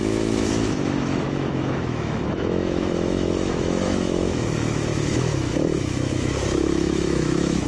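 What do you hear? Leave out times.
Off-road dirt bike's single-cylinder engine being ridden hard, its revs rising and falling over and over as the throttle opens and closes.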